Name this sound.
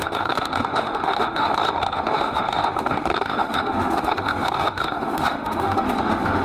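engine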